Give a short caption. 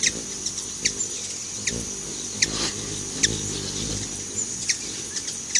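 Hummingbirds calling in short, sharp, high chips and chatter.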